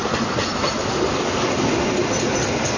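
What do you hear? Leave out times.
Passenger train carriages rolling past close by: a steady loud rumble of steel wheels on rail, with an even ticking of wheels over rail joints.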